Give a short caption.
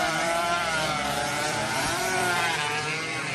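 Several Suzuki AX100 two-stroke single-cylinder race motorcycles running at high revs as they race past, their engine notes overlapping and rising and falling in pitch with throttle and gear changes.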